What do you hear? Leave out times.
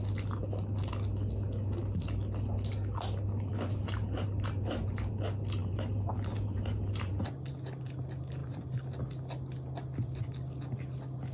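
Close-miked chewing and mouth sounds of someone eating rice and dal with their hand, with scattered small clicks and smacks.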